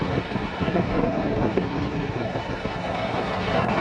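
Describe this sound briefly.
Case IH 4894 four-wheel-drive tractor's diesel engine running at idle, heard close up from the rear of the tractor.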